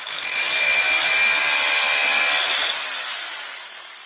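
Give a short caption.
Rotary hammer running with its bit hammering into concrete.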